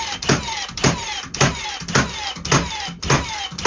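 Milwaukee M18 Fuel cordless framing nailer driving 21-degree plastic-collated nails into wood in rapid succession: eight sharp shots, nearly two a second, each followed by a short falling whine. Every shot fires without hesitation or misfire, so the converted 21-degree magazine is feeding properly.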